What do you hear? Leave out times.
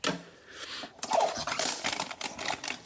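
Cardboard trading-card hanger box being opened and handled by gloved hands: an irregular run of clicks, taps and rustles from the cardboard flaps and the plastic-wrapped card stack inside.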